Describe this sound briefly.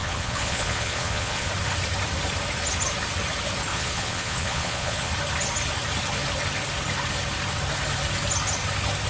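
Small garden rock waterfall splashing and trickling steadily over stones into a pond.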